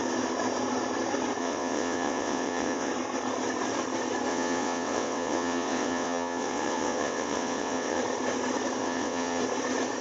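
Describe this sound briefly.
A boat's engine running with a steady drone, under an even wash of noise.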